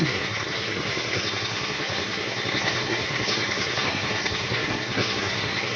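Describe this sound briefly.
Small motorcycle engine running steadily under its riders, a low, even drone.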